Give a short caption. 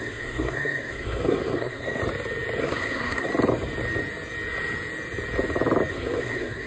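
Electric hand mixer running steadily with a high motor whine, its twin beaters churning thick brownie batter, with irregular clattering as the beaters knock and scrape against the bowl.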